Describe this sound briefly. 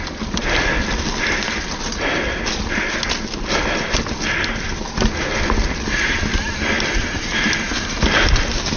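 Mountain bike rattling and knocking as it is ridden fast over a leaf-strewn dirt singletrack, with frequent sharp clacks from the frame and drivetrain over bumps and roots, and tyre noise in the leaves.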